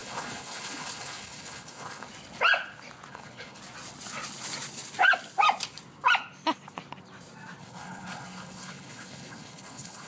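An excited dog barking: one short, sharp bark nearly two and a half seconds in, then four quick barks between about four and a half and six and a half seconds in.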